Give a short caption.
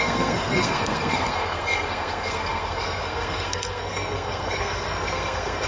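Diesel locomotive of a freight train approaching along a street track: a steady low engine rumble with a held, slightly wavering whine, and its bell ringing in a regular beat.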